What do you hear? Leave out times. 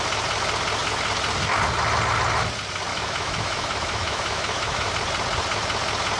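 Utility truck engine running steadily.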